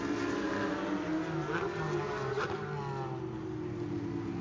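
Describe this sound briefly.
Race car engines running at speed, their pitch rising and falling as cars pass one after another.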